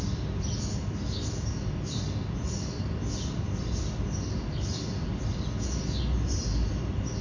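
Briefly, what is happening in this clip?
Steady low hum of a clustered honeybee swarm.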